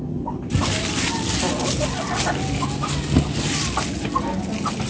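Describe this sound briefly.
Lemongrass leaves rustling and crackling as they are picked and handled.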